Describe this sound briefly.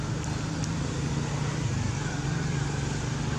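Steady low engine drone of a motor vehicle running, with a faint haze of road noise over it.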